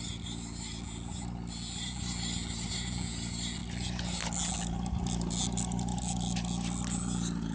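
Boat's outboard motor running steadily at low speed, an even low hum with no change in pitch.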